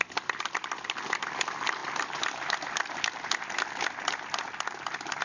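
Crowd applauding: many hands clapping, starting abruptly and thinning out near the end.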